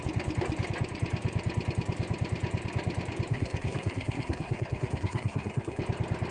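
Wheel Horse Raider 10 garden tractor's single-cylinder engine idling with a steady, even beat.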